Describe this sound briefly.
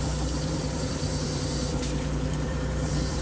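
An inshore fishing boat's engine and net hauler running at a steady drone while a gill net is hauled aboard, with a hiss above it that comes and goes.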